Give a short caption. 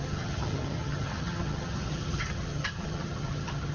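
Busy night-market stall background.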